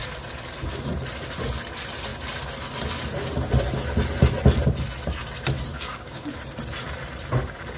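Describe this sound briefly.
A spatula stirring and scraping chicken and tomato through a frying pan, with the food sizzling and the spatula knocking on the pan a few times.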